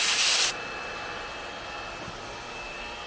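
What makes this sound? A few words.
gas hiss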